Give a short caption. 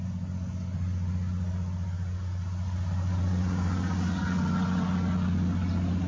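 An engine running with a steady low hum that grows gradually louder, as of a motor vehicle drawing near.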